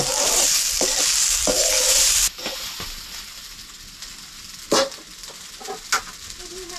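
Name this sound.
frying food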